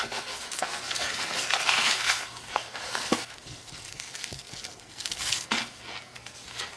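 A plastic prize packet crinkling and dry cereal rattling as hands dig the packet out of a plastic tub and tear it open, with scattered sharp clicks.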